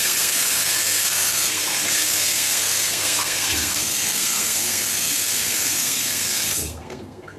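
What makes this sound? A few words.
water tap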